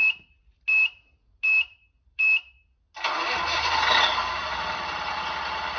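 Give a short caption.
Tamiya MFC-01 light and sound unit powering up for the first time: four short beeps.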